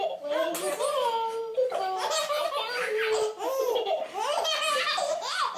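A baby laughing in a near-continuous string of laughs.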